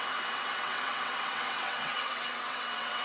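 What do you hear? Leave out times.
Handheld electric air blower running steadily, a constant rushing whir with a steady hum in it, blowing wet epoxy resin across a tile.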